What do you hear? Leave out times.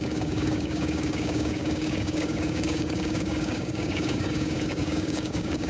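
Engine of a bangka outrigger fishing boat running steadily at constant speed: a loud, unchanging hum.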